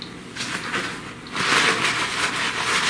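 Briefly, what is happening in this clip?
Two sharp knocks of small parts being handled.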